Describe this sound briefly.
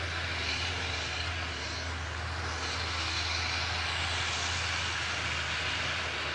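New Holland tractor's diesel engine running steadily under load as it pulls a seedbed cultivator through dry soil, a low drone with a broad rushing noise over it that swells and fades as the tractor moves across the field.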